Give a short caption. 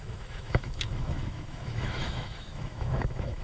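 Wind rumbling on the microphone.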